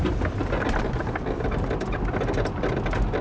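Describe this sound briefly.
Holden EH driving on an unsealed dirt road, heard from inside the cabin.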